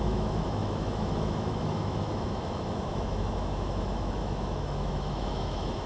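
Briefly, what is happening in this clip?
Cessna 172's piston engine and propeller running steadily at reduced power on landing approach.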